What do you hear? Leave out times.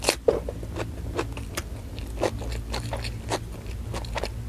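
Close-miked eating sounds: chewing and crunching with many sharp, wet mouth clicks as rice and fried chicken with sambal terasi are eaten by hand.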